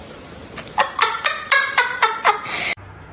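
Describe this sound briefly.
A mix of pet sounds and human laughter.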